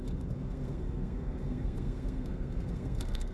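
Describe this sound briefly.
Car engine and road noise heard from inside a moving car.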